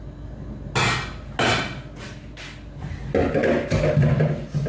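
Kitchenware knocking and clattering on a counter: two sharp knocks a little over half a second in, about half a second apart, then a quick run of clattering knocks with a short ring from about three seconds in.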